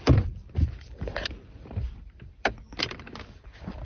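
A car's plastic centre console lid shut with a sharp clack about a third of a second in, followed by several lighter knocks and clicks of handling in the cabin.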